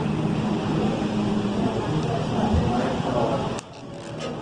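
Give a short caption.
Restaurant dining-room background: indistinct voices over steady room noise.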